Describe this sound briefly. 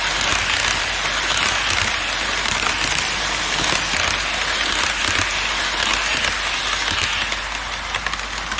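HO scale model trains running on KATO Unitrack: a dense, fine rattle of metal wheels over rail and track joints.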